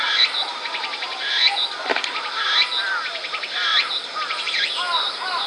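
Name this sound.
bird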